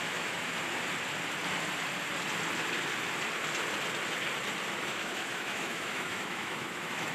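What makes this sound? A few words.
rain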